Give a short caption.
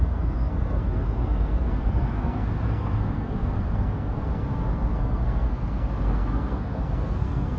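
City street traffic: motor vehicles running and passing on the road beside the pavement, a steady roadway hum with engine notes that come and go.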